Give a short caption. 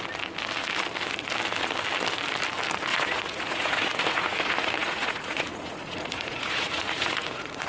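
Bicycle tyres rolling over a gravel path, a dense crackle of small stones under the wheels that swells and eases several times.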